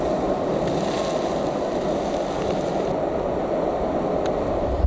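Skateboard wheels rolling steadily over damp asphalt, a continuous grinding rumble that stops abruptly near the end.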